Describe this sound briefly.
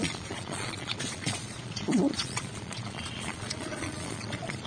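Several puppies lapping buttermilk and chewing flatbread from a metal bowl. The sound is faint, made of scattered small clicks and slurps.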